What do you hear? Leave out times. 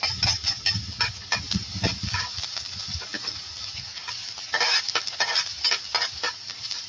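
Chopped garlic sizzling in hot oil in a non-stick frying pan. A metal spatula scrapes and clicks against the pan as it stirs.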